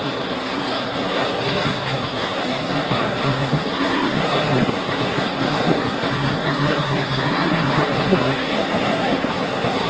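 A boat engine running steadily at low revs, an even hum with wind and water noise over it.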